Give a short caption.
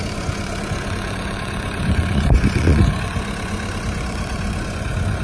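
Tractor diesel engine idling steadily in deep paddy-field mud.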